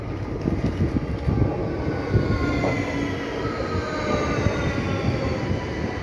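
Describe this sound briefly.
An ÖBB Cityjet electric multiple unit pulls into the platform and slows, its wheels rumbling steadily.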